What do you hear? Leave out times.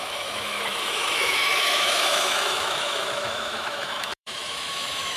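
Battery-powered electric motor of a Playmobil radio-controlled diesel locomotive whining as the freight train runs along plastic track, with a steady rattle of the wagons' wheels.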